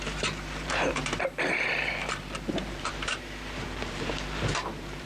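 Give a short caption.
Steady electrical hum from the microphone and amplifier chain.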